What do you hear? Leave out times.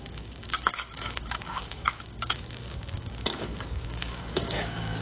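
Shrimp fried rice stir-fried in a wok: a metal spatula scrapes and clacks against the wok again and again at an uneven pace while the rice sizzles.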